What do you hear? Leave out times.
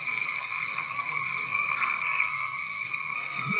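Steady rushing of whitewater rapids around a raft.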